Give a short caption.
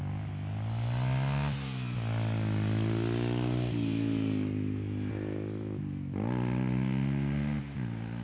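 A loud engine accelerating, its pitch rising.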